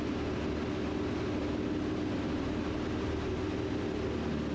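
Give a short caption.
Van's RV-6A light aircraft's piston engine and propeller droning steadily in flight, heard inside the cockpit, the tone of the drone shifting slightly now and then.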